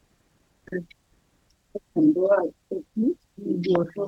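About two seconds of near silence, then quiet, faint speech over the video-call audio.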